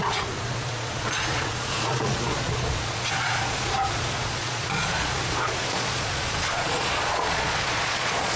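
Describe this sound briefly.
Sliced onions sizzling on a steel flat-top griddle while metal spatulas stir and scrape them, clacking against the plate.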